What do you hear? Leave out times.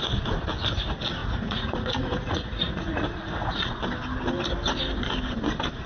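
Close-miked eating sounds of grilled carp eaten by hand: chewing and lip smacking, with many small wet clicks scattered throughout.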